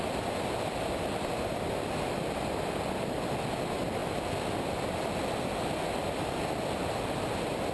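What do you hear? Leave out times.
Wind rushing over the onboard camera of a Multiplex EasyStar II electric model plane in flight.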